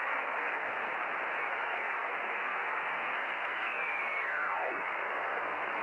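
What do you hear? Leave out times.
Shortwave ham radio receiver static.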